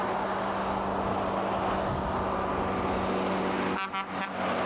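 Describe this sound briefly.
Vintage heavy-haul semi-trucks passing on a highway: steady engine drone over tyre and road noise.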